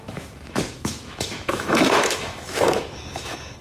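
Handling noise of a phone rubbing against clothing as it is carried, with a run of knocks and scrapes, the loudest about two seconds in.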